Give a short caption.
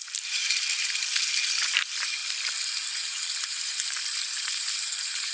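Muddy puddle water trickling and hissing out through a freshly hoed channel in a dirt bank as the puddle drains.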